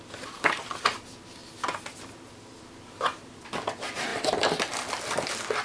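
Paper rustling and short handling knocks as a leaflet is leafed through and set down, then denser crinkling toward the end as a graphics card in its metallic anti-static bag is lifted out of the cardboard box.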